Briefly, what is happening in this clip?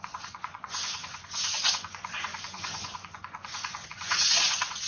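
Irregular rustling and scuffling as baby monkeys scramble over dry leaves and sandy ground.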